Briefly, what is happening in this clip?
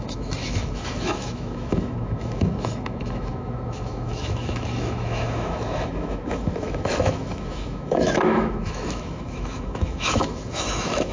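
Cardboard gift boxes and a paper shopping bag being handled on a table: scattered scrapes, rustles and knocks as boxes are lifted, opened and set down.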